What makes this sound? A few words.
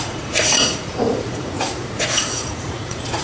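spoon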